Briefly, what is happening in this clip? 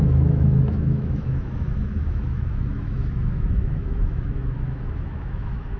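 Steady low rumble of city road traffic.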